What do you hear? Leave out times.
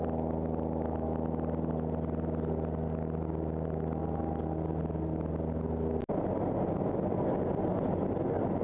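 A Cessna 172's piston engine and propeller heard from inside the cockpit in flight: a loud, steady drone at a constant pitch.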